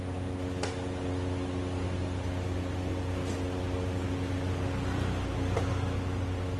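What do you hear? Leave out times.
Steady machine hum made of several fixed tones.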